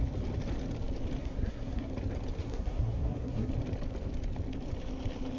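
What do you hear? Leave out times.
Mountain bike rolling fast down a dirt trail: wind buffeting the action camera's microphone over the rumble and rattle of the tyres and frame on the rough ground.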